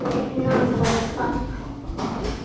Gesundheitszentrum Bergmannstr. - warteraum / waiting room
03.03.2009 11:00 wartezimmer beim kinderarzt / pediatrist waiting room
Berlin, Deutschland, 3 March 2009